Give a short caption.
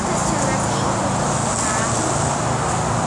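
Steady road traffic noise with a constant low hum underneath, unbroken throughout.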